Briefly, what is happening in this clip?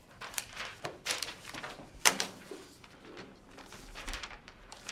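Sheets of paper rustling and being shuffled as quiz papers are handed over and handled, with scattered short crisp rustles and light knocks in an irregular rhythm.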